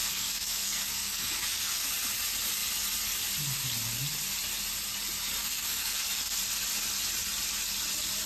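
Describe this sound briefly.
Masala-coated pearl spot and other small fish shallow-frying in hot oil, sizzling steadily.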